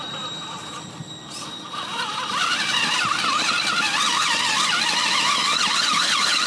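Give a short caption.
Traxxas Summit electric RC crawler's motor and geared drivetrain whining under load in low range as it climbs over rocks, the pitch wavering quickly up and down with the throttle.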